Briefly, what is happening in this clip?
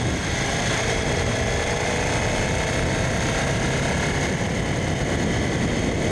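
A 1985 Honda CBX 750P's engine running at road speed under a steady, loud rush of wind and road noise on the bike-mounted camera.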